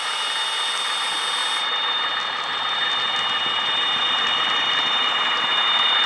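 Class 88 diesel engine sound from a DCC sound decoder, played through a model Euro Dual locomotive's small speaker as the locomotive runs under power. It grows louder as the model passes, with a few clicks near the end.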